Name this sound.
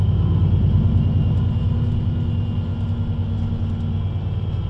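bus engine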